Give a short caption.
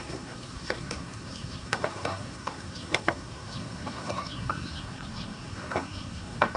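Eggs and meat frying in a nonstick pan on a portable gas stove.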